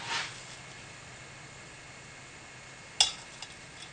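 Brunton Flex canister stove burning with a steady faint hiss. Just after three seconds comes one sharp metallic clink, followed by a few small ticks, from the cook pot and its metal handles as the pot is brought over the burner.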